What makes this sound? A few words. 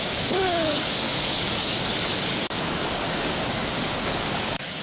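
waterfall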